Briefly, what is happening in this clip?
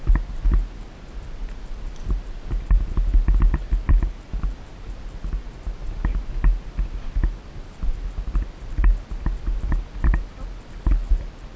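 Irregular clicks and knocks from a ridden Icelandic horse's hooves and tack on a dirt trail, over a steady low rumble, picked up by a camera worn by the rider.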